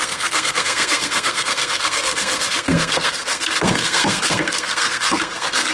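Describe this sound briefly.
Soapy toothbrush scrubbing a wet circuit board with quick back-and-forth strokes, cleaning leaked capacitor electrolyte off the board.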